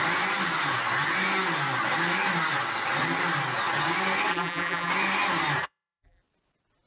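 Electric mixer grinder with a steel jar running at full speed, grinding leftover cashew crumbs into powder. Its low drone wavers up and down in a regular rhythm, and it stops abruptly about five and a half seconds in.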